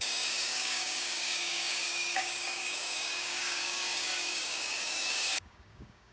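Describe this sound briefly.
Circular saw cutting across the ends of the 2x6 tabletop boards, trimming the table to length.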